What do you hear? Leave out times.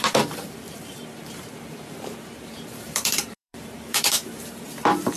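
A few sharp clinks and knocks of a plastic spoon and glass Pyrex measuring jugs being handled over a faint steady hum, with powder tipped into a bowl of grated soap base.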